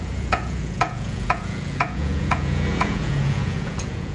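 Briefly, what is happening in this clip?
Metal ladle and wire strainer clanking in a wok of boiling water over a gas burner.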